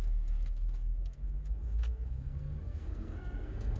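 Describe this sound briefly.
Honda S2000's four-cylinder engine and road rumble heard from inside the cabin while driving, with scattered light clicks.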